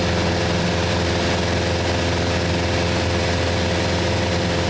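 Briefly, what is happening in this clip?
Light airplane's piston engine and propeller droning steadily in flight, heard inside the cabin.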